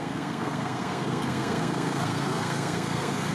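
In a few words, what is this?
traffic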